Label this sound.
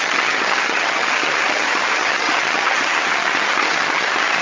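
applause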